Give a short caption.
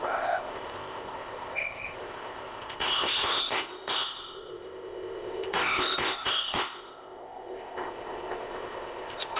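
Cowboy action shooting stage.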